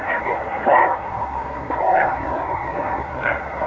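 Dogs barking and yipping over a background of people's chatter; the loudest bark comes about a second in, with more around two and three and a half seconds in.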